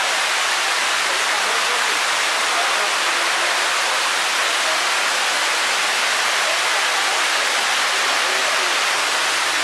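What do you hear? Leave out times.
A tall indoor waterfall: a curtain of water pouring down a multi-storey wall, giving a steady, even rush.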